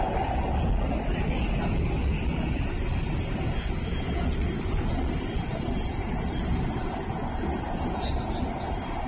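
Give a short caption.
Running noise of a Thunderbird limited express train heard from inside a passenger car.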